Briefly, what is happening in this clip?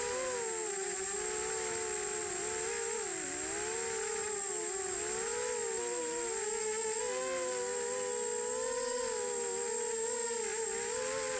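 EMAX Nighthawk Pro 280 racing quadcopter's four brushless motors and propellers whining, heard through its onboard camera, the pitch rising and falling constantly with the throttle. A steady high-pitched tone sits above the motor whine throughout.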